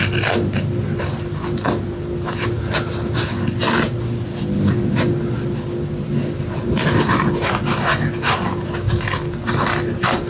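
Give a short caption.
Foam sponge being plucked and torn by hand off a scouring pad: irregular soft tearing and crackling in short bursts.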